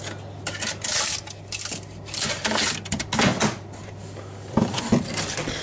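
Irregular rattling and scraping clatter around a 3D printer's build area with its freshly printed parts, in uneven bursts over a steady low hum.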